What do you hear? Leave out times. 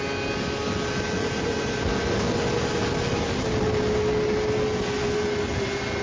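Polaris two-stroke snowmobile engine held at high revs while the sled skips across open water, its pitch wavering slightly and dipping briefly a few times, over a steady rushing hiss.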